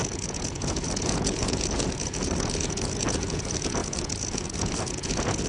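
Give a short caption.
Steady rushing noise of a road bicycle ride: wind and tyres on the road, with scattered clicks and a steady high tone.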